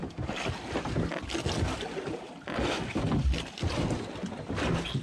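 Sea water sloshing and slapping against a small wooden boat's hull, in irregular surges with wind on the microphone, and a few knocks as the catch is handled over the side.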